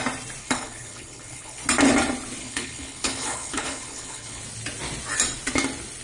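A metal slotted spoon knocking and scraping against a kadai of hot oil as fried maida papdi are lifted out, with scattered clinks, the loudest about one and a half seconds in. Faint sizzling of the frying oil underneath.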